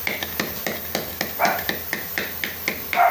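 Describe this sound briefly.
Homemade kerosene burner, blown with compressor air, blasting a flame over a clay melting crucible with a loud steady rushing hiss.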